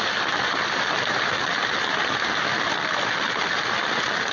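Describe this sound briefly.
Heavy rain pouring steadily onto a road and roadside vegetation: a dense, even hiss.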